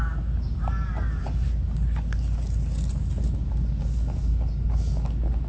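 Wild rabbit crunching dry food pellets: a quick, irregular run of sharp crisp crunches and clicks over a steady low rumble. A bird calls twice near the start.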